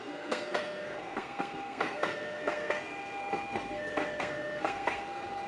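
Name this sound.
train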